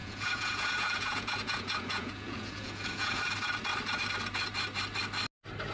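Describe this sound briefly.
A cutting tool scraping and shaving dar wood in repeated back-and-forth strokes as a wooden vessel is shaped.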